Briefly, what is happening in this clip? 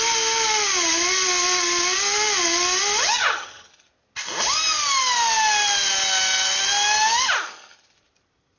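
Die grinder with a burr grinding down the head of a Lock-N-Stitch repair screw in a cracked cast-iron Ford Model A engine block. A few light clicks and taps come first.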